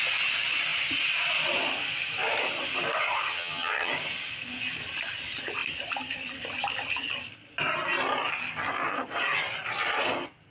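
Roasted wheat flour and ghee sizzling in a kadhai just after water has been poured in, the hiss fading over the first few seconds. A metal spoon stirs and scrapes against the pan throughout, and the sound drops out briefly twice near the end.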